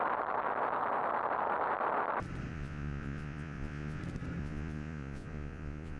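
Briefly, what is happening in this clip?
Rushing wind and road noise on the microphone of a motorcycle riding at speed.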